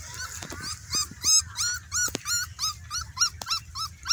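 Puppy whimpering in a quick run of short, high whines, about four a second, with a few faint taps among them.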